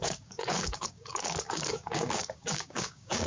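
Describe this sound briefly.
A long-tailed macaque biting into and chewing crisp fruit.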